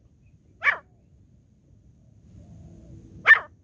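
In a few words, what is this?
francolin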